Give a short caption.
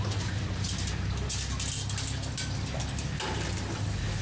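Metal spatula and tongs clicking and scraping on a gas grill's grate as stuffed portobello mushrooms are worked loose and lifted off.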